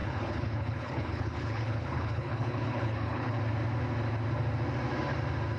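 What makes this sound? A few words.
diesel locomotive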